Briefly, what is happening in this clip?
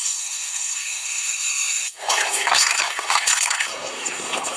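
Angle grinder cutting notches into the rusty steel wall of a halved gas cylinder, heard in several short clips cut one after another.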